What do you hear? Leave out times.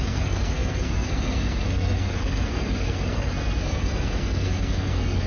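An engine idling steadily: a constant low hum with no changes in speed.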